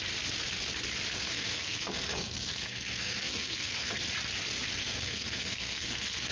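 Water spraying from a burst pipe: a steady hiss of gushing water.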